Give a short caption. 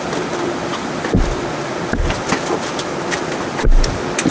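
TIG welding on steel hairpin tubing.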